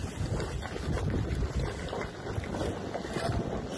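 Wind buffeting the microphone in irregular low surges, with faint irregular crackles and knocks beneath it.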